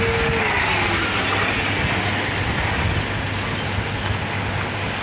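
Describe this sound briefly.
Intech ER12 electric radio-controlled car running on the track.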